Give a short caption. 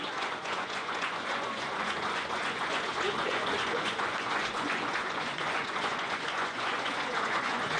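Audience applauding.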